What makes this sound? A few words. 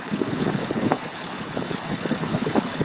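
truck engine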